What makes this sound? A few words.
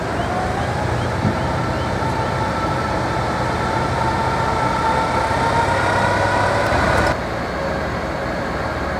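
mechanical hum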